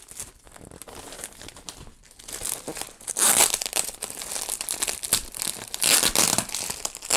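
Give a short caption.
Thin plastic shipping bag crinkling and packing tape being peeled and torn as a parcel is opened by hand, in irregular bursts of rustling.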